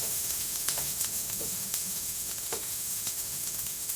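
Sliced onion and green capsicum sizzling in hot oil in a non-stick pan on a high flame: a steady sizzle with scattered light scrapes and taps as a wooden spatula stirs them.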